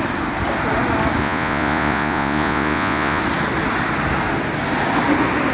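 Steady road traffic noise: a continuous low rumble of passing vehicles.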